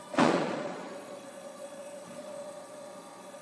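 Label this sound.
forklift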